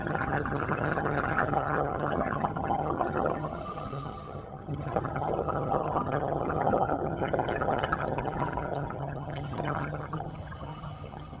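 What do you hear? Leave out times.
Scuba diver breathing through a regulator underwater.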